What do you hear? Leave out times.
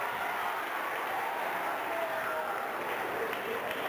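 Audience applauding and cheering, with voices calling out over the clapping.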